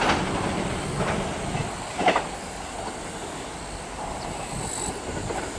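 Electric train crossing a steel girder railway bridge: wheels clack over rail joints three times about a second apart, the last one loudest, then the rumble fades as the train draws away.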